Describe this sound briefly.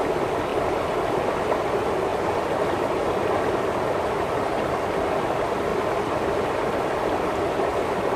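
Shallow, clear mountain river running over stones and gravel riffles: a steady, even rush of flowing water.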